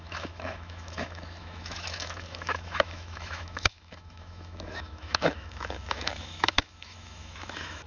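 Handling noises as a grass snake is freed from a flower pot: irregular sharp clicks and knocks over soft rustling and crackling.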